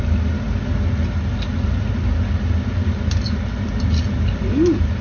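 A steady low motor hum, like a small fan running. A few faint clicks come in the middle, and a brief low vocal sound, a short rising-and-falling hum, comes near the end.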